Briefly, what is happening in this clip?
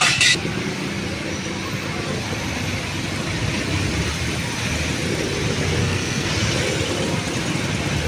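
Metal being struck again and again.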